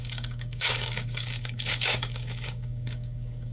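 A Panini Threads football card pack's wrapper being torn open and crinkled: a few irregular rips and crackles, the sharpest about a second in, another near the middle, after which the handling dies down.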